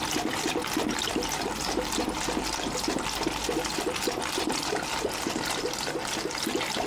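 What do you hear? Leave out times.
Tap water running in a steady stream into the neck of a water-filled balloon standing in a basin's plughole, splashing and spilling over into the basin.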